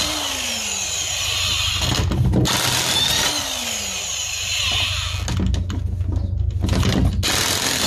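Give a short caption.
Cordless impact wrench spinning lug nuts off a car's steel wheel, running in a few long bursts with short pauses, its pitch falling as it spins down after each burst.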